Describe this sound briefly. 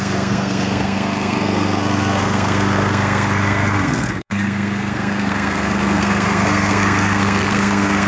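Walk-behind lawn mower engine running steadily while cutting grass.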